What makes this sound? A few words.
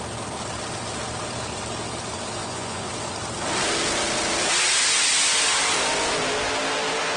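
race car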